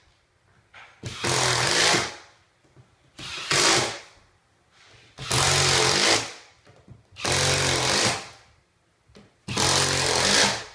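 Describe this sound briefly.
Cordless impact driver driving screws through cement backer board into the wood subfloor, one screw after another.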